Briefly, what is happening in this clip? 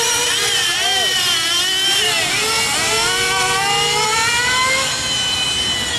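Two-stroke nitro glow engine of a 1/8-scale RC car, an XTM XT2 buggy converted to on-road, running hard. Its high-pitched whine rises and falls continually as the throttle opens and closes, dropping low several times and climbing straight back up.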